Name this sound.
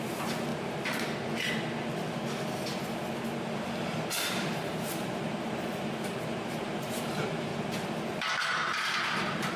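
hand tools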